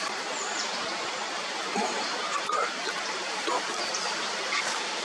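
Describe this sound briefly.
Steady outdoor forest ambience: a soft hiss with scattered faint crackles and ticks, like leaves and twigs.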